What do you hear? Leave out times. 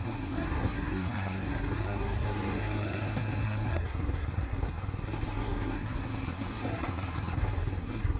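Motorcycle engine running steadily while riding along a road, with road and wind noise; the engine note steps up and down a few times.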